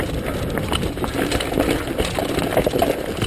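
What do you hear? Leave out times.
Mountain bike ridden over a rocky singletrack trail: a steady noise of tyres running over stones and dirt, with the bike rattling and frequent sharp knocks as the wheels strike rocks.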